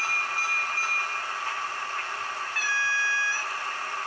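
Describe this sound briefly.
The ESU LokSound 4 sound decoder in a Fleischmann BR 212 diesel locomotive model plays a steady diesel engine running sound through the model's small loudspeaker.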